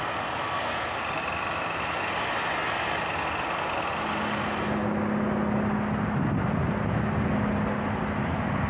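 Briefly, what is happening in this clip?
Airbus H135 twin-turbine helicopter flying past, a steady turbine and rotor noise that grows louder as it comes closer.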